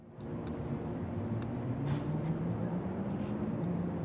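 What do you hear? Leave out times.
Steady outdoor background drone of engine noise.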